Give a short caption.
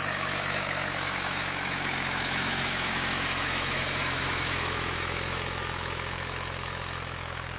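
Diesel farm tractor engines running steadily under load while pulling tillage implements through the soil.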